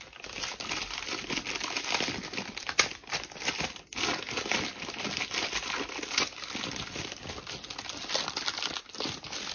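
Clear plastic packaging bag crinkling and rustling as it is handled, in irregular crackles with a sharper one about three seconds in.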